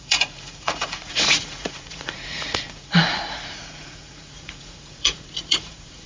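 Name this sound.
room tone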